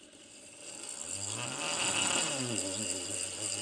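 Brushless in-runner motor spinning up to high speed and whining, driving a 3D-printed PLA worm gear that turns a ball screw. The sound rises over the first couple of seconds, then holds steady. The motor has to spin this fast for the lead screw to move, and even so it is not really fast enough.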